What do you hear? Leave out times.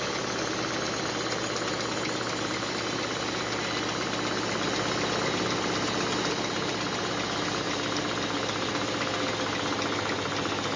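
Large vertical band saw running and ripping a wooden plank lengthwise.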